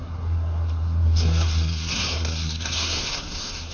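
A low steady hum that swells about a second in, with a soft hiss joining at about one and a half seconds.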